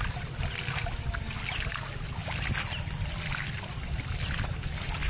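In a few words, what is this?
water splashing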